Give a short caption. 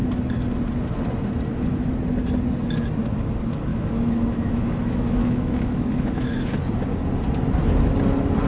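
BMW Z3 engine pulling hard through the gears at track speed, its pitch climbing.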